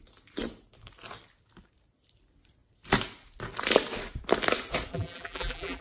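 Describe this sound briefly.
Hands squeezing, pressing and stretching glossy slime studded with small foam beads, giving dense runs of sticky clicks and pops. There are short pauses between handfuls.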